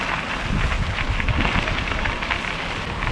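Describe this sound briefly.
Bicycle tyres rolling over a gravel path, a steady crunch with many small ticks from the stones, under a heavy rumble of wind on the microphone.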